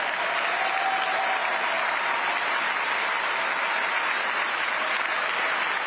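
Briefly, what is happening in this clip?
Audience applauding.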